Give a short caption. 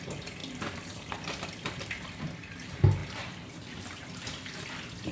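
Kitchen tap running steadily into a steel sink.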